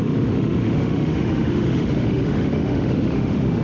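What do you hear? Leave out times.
Steady, loud wind and road rumble of a Honda LEAD125 scooter being ridden, the noise heaviest at the low end and unbroken throughout.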